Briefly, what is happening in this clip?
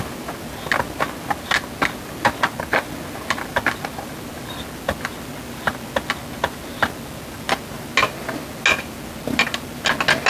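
Irregular small metallic clicks and ticks of a hex key turning the screw that fastens a Magpul MOE pistol grip to an AR-15 lower receiver.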